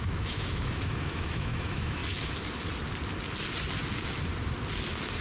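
Footsteps crunching through a thick layer of dry, dead leaves, a crackly rustle with each step, several steps about a second apart.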